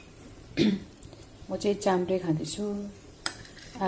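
A woman's voice talking, with a single spoon clink against a ceramic plate near the end.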